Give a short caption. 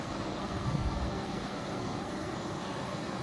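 Steady rushing of a fast-flowing river running over shallow rapids.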